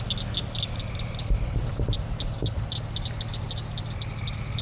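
Crickets chirping, a steady run of short high chirps several times a second, over a low steady hum, with a few faint knocks around the middle.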